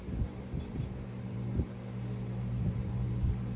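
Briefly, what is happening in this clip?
Steady low mechanical hum, like a fan or small motor running.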